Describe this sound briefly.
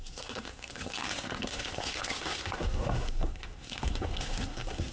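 Blocks of gym chalk crunching and crumbling, with many irregular sharp cracks and crackles.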